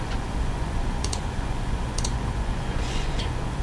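A few soft clicks at a computer, two quick pairs about a second and two seconds in, over a steady low room hiss.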